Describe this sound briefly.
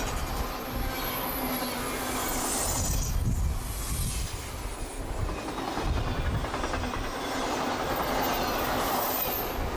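CSX double-stack intermodal freight train passing close by at speed: steady rumble of steel wheels on rail, with clicking over rail joints and faint high flange squeal.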